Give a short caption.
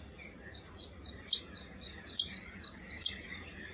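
Zitting cisticola calling.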